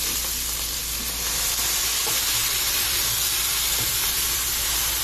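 Pieces of pork with onions and peppers sizzling steadily as they brown in a pan, with a faint tap about two seconds in.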